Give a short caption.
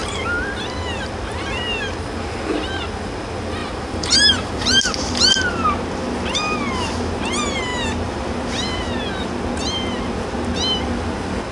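Very young kittens mewing.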